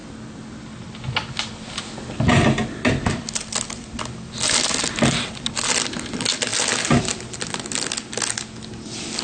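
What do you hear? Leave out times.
Crinkly fabric cat tunnel rustling and crackling in irregular bursts as a kitten inside it paws, rolls and wriggles.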